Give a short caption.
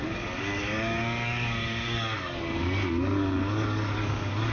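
Suzuki TS100 dirt bike's two-stroke single-cylinder engine running while being ridden, its pitch rising and falling with the throttle.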